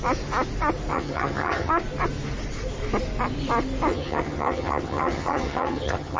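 Newborn puppies squeaking and whimpering in their sleep: a continuous run of short, high squeaks, about four a second, with a longer whine near the end.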